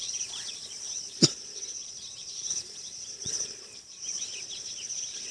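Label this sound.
insects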